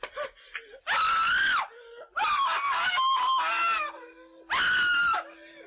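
A woman screaming in distress, three long, very loud, strained screams, each pitched high and wavering.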